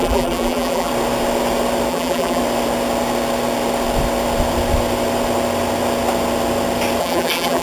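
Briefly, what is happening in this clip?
A steady electrical hum throughout, with a few soft low knocks.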